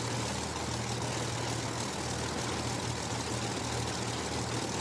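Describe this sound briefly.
The two Rolls-Royce Merlin V-12 engines of a de Havilland Mosquito run steadily on the ground with their propellers turning, a continuous deep drone.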